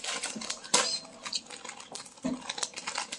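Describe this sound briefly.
Packaging crinkling and rustling as it is handled.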